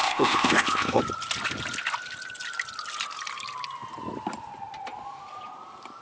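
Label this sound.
siren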